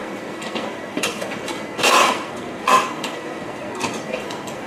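Kitchen utensils and dishes clattering as a spatula is fetched from the counter, with two sharp clanks about two and three seconds in and small clinks between.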